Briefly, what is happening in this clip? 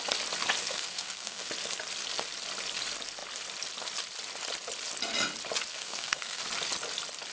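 Two whole fish deep-frying in hot oil in a wok: a steady, dense sizzle with scattered louder pops and crackles as the oil bubbles hard around the fish, fried until golden.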